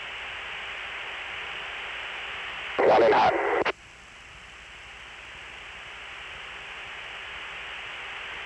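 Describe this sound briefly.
Steady radio hiss over the cockpit radio.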